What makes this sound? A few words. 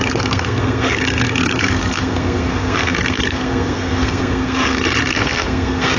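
cornstarch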